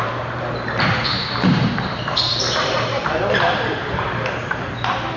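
Background chatter in a table tennis hall, with scattered sharp clicks of ping-pong balls striking paddles and tables.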